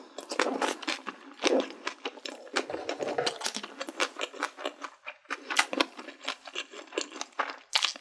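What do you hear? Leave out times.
Close-miked eating sounds: chewing mouthfuls of sundae-gukbap (pork and blood-sausage soup with rice), with many short clicks of wooden spoons against the dishes.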